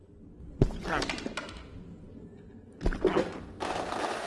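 Two sharp knocks about a second apart, then two seconds apart, each followed by a short voice-like cry. Near the end comes a steady rattling rush of dry cat kibble pouring out of an automatic pet feeder's dispenser.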